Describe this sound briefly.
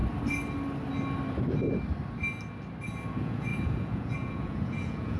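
Strasburg Rail Road locomotive #8618 and its cars moving slowly while switching: a steady low rumble with a few short wheel squeals and clanks.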